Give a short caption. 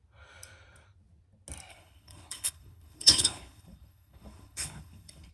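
Irregular clicks, taps and rustles from hand work on household wiring.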